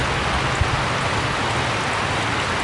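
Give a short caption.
Steady outdoor hiss like light rain falling.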